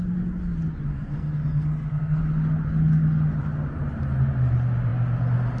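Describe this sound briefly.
Street traffic: car engines and tyres running steadily.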